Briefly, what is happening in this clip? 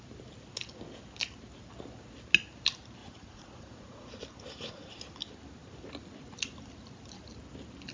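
Close-up chewing of stir-fried chicken chow mein noodles and vegetables: quiet, wet mouth sounds with scattered sharp clicks.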